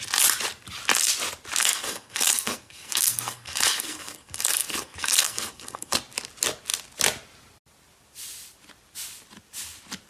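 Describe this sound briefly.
Hands squeezing, stretching and kneading airy, bubble-filled slime, giving off rapid sticky crackles and pops as the trapped air pockets burst.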